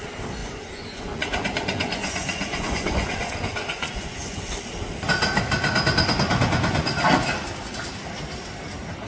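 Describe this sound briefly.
Heavy demolition machinery, excavators tearing down a steel-roofed hall, heard as a continuous mechanical rumble with metal clanking and squealing.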